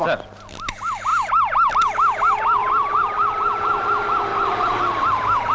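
Vehicle siren with a fast warble, about five cycles a second, starting about half a second in and joined near the middle by a slower wail that rises and then falls.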